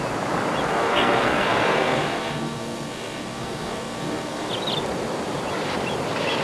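Ocean surf washing onto a beach, swelling about a second in and again near the end, with a few short bird chirps.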